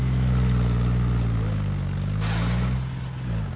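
John Deere 5050D tractor's three-cylinder diesel engine running at high revs under load as the tractor lifts its front wheels into a wheelie. A brief hiss comes about two seconds in, and the engine's pitch drops near the end, then picks up again.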